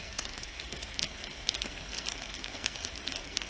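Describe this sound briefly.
Light rain falling, a steady hiss dotted with many sharp ticks of individual drops close by.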